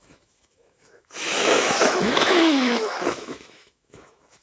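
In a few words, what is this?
nose blowing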